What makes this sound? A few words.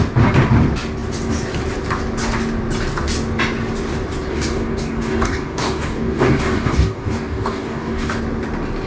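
room tone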